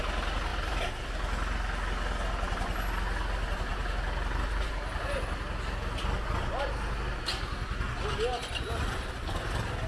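A Hino cargo truck's diesel engine running close by: a steady, loud low rumble, with voices and a few short higher-pitched sounds over it in the second half.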